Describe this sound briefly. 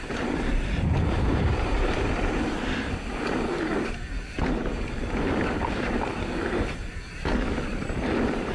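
Intense M16 downhill mountain bike riding fast down a dirt trail: tyres rolling over dirt and roots, the bike rattling, with a few sharp knocks from bumps. Wind rushes across the GoPro's microphone throughout.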